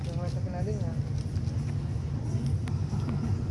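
A steady low rumble with faint voices talking over it.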